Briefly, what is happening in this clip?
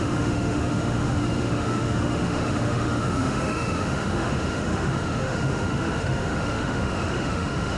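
Sendai Subway Tozai Line 2000 series linear-motor train running at speed through a tunnel, heard from the cab: a steady rumble with a thin high whine over it.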